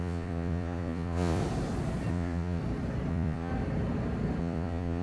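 R62A New York City subway train running, a steady low rumble. A short hiss rises over it about a second in and lasts about a second.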